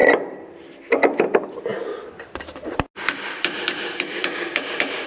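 Hammer tapping a seal-installer tool to drive a new crankshaft seal home in a truck's flywheel housing. A few lighter knocks come about a second in, then a quick even run of about eight sharp taps, roughly four a second, in the second half.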